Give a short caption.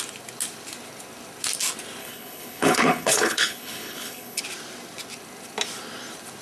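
Small-parts handling while fitting a resistor into a printed circuit board: metal tweezers, component leads and the board clinking and tapping on the work surface. It comes as a few short bursts of clatter with small clicks in between.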